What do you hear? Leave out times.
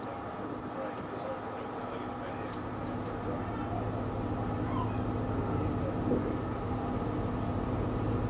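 Passengers chattering aboard a river cruise boat, many voices at once with no single clear speaker, over the boat's engine running.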